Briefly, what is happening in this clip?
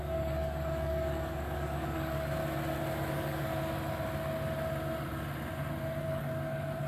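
2017 John Deere 324E skid steer loader's diesel engine running as the machine drives and turns on gravel, with a steady whine over the engine note.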